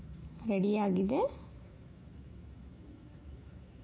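Insect trilling steadily at a high pitch, in a rapid, even pulse.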